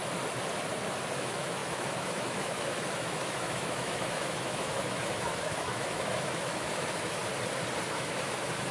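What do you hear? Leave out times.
Steady rushing and splashing of a shallow rocky stream pouring over rock ledges in a small waterfall, an even, unbroken water noise at close range.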